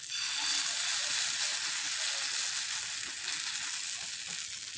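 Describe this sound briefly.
Portions of bitter-greens and rice-paste batter sizzling on a hot iron griddle.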